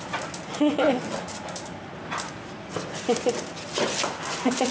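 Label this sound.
dog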